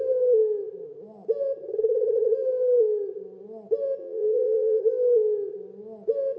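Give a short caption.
Collared dove (puter lokal) cooing, loud.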